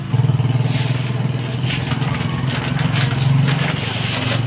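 A motorcycle engine idling with a steady low, pulsing hum that comes in just after the start, over light clatter and rustling of packets being handled.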